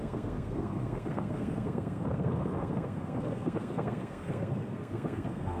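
Wind buffeting the microphone on a moving motorbike, a loud uneven low rush, with the bike's engine and road noise underneath.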